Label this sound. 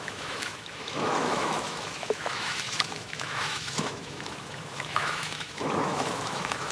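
mud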